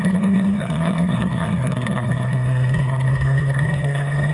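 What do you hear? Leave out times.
Motorcycle engine running at track speed, loud and steady. Its note shifts with throttle and gears.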